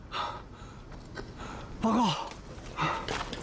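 A man out of breath after a run, panting in about three heavy gasps; the one about one and a half seconds in is voiced, falling in pitch.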